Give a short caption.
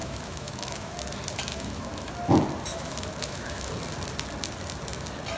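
Garlic fried rice with egg sizzling on a steel teppanyaki griddle while metal spatulas scrape, tap and clack against the steel, gathering the rice and scooping it into a pot.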